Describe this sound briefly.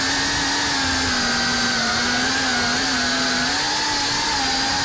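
FPV quadcopter's electric motors and propellers whining loudly, picked up close by the drone's own onboard camera.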